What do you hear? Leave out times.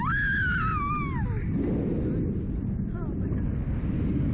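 Girls screaming on a reverse-bungee thrill ride, about six long, high, held screams.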